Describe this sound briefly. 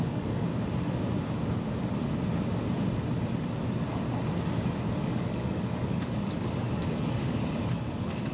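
Running noise heard inside a Taiwan High Speed Rail 700T train at speed, a Shinkansen-type sound: a steady, deep rumble of wheels on rail and air rushing past the car.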